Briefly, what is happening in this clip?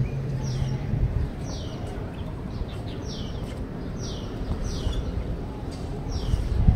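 Small birds chirping.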